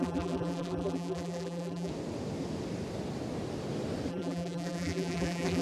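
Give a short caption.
Ocean surf breaking and washing up a sandy beach.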